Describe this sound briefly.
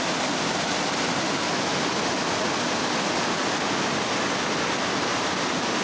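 Mountain waterfall pouring down a rock face into a pool: a steady, even rush of water.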